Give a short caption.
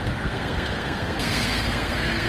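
Gusty wind rushing through trees and palm fronds and buffeting the microphone with a low rumble.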